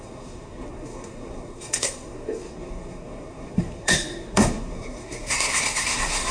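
Stainless steel cocktail shaker: a few sharp metallic clinks as it is handled and capped. About five and a half seconds in, hard shaking starts, with ice rattling fast inside the metal.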